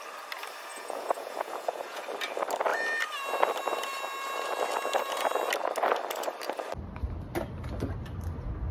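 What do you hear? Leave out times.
Water from a garden hose running into the tank of a backpack pump sprayer while a liquid grub-control pesticide is mixed, heard in several edited takes with abrupt cuts between them.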